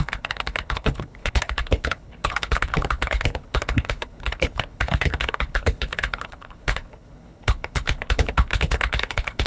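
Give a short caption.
Fast continuous typing on a modded LK67 mechanical keyboard with Akko CS White switches and SA-profile PBT keycaps mounted on a polycarbonate plate: a rapid stream of key clicks and bottom-outs with a few short pauses.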